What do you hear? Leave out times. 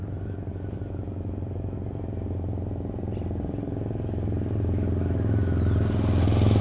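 Birds calling in a few short, high bursts.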